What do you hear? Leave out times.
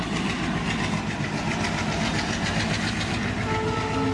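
Diesel locomotive passing with a container train.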